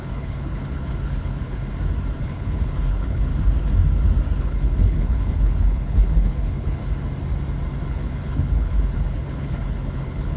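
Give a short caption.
Mercedes-Benz car driving at steady speed, heard from inside the cabin: a continuous low rumble of tyre, road and engine noise.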